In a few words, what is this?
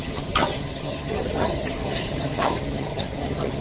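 ladle on wok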